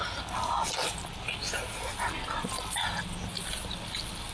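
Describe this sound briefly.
Close-up chewing of juicy braised pork, with wet lip smacks and scattered short mouth clicks and a couple of louder smacks.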